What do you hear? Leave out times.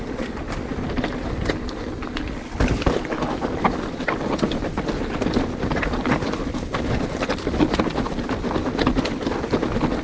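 Mountain bike rolling over a rough trail: a steady rumble of tyres on dirt and stones, with many small clicks and rattles from the bike throughout.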